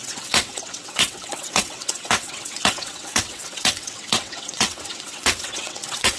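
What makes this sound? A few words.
hoe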